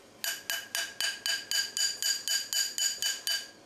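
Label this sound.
hammer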